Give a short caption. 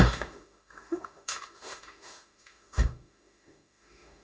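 Clothes iron being handled.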